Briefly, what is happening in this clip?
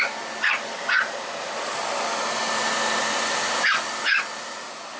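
A small puppy barking and yapping in quick bursts of several sharp barks at a hair dryer, which runs throughout with a steady blowing hum.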